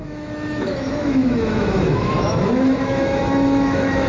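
Forklift engine running, its pitch dipping and rising again as the revs change.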